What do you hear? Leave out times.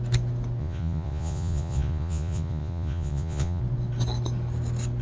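Scattered small scratching, rubbing and clicking sounds of close-up handwork, over a steady low electrical hum.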